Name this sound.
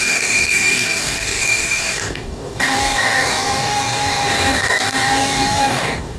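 spice grinder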